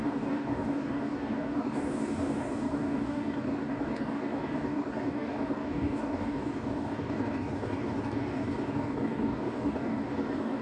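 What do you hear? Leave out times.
Mercedes-Benz Citaro city bus's OM 457 hLA six-cylinder diesel engine idling steadily while the bus stands still.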